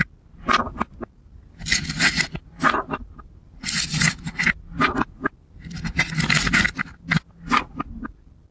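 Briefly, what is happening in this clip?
Wooden balls being lifted out of wooden cups with a small wooden spoon and dropped into a wooden bowl of small stars.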